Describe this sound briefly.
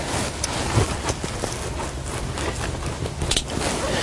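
Rustling of clothing and gear being handled.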